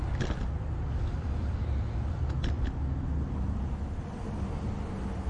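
Steady low rumble of wind buffeting the microphone and bicycle tyres rolling on a paved path while riding, with a few sharp clicks about half a second in and again near three seconds.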